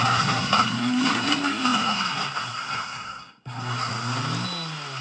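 Countertop blender pulsing, grinding dry pork rinds into crumbs. It runs for about four seconds with its motor pitch rising and then falling, stops briefly, then pulses again.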